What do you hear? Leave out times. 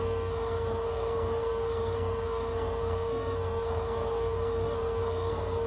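Laser cutter running as it cuts a wooden sheet: a steady blower-like whir with one constant mid-pitched hum, unchanging throughout.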